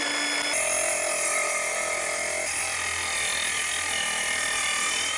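Cordless DeWalt DCS373 metal-cutting circular saw running at full speed with a steady high whine, cutting through a refrigerator's sheet-metal outer skin. The tone shifts and grows rougher about half a second in as the blade takes the load.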